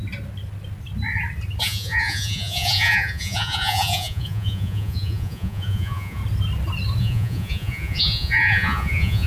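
Birds chirping in two bouts of short calls, faint, over a low steady hum.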